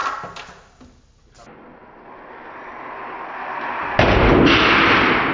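A counterfeit AGV helmet on a metal headform strikes the anvil in an ECE helmet drop test. A few light knocks come first, then a rising rush of noise builds to a sharp bang about four seconds in, followed by a loud rumbling decay.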